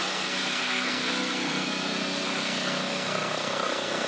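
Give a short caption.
Generac XG8000E portable generator's engine running steadily, heard up close inside its plastic garden-shed enclosure.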